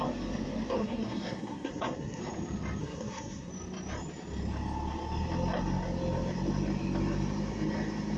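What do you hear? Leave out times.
JCB 3CX backhoe loader's diesel engine running, its engine speed rising and falling as it works, with scattered sharp clanks as the loader bucket handles dirt at the dump truck.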